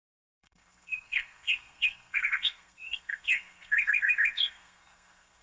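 A small bird chirping in two short phrases of quick notes and rapid trills, each lasting about a second and a half.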